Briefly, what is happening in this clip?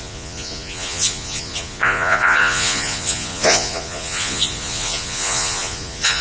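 Light clinks and knocks of tableware: a ceramic rice bowl set down on the table.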